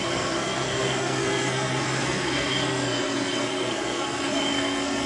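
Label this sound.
vacuum cleaner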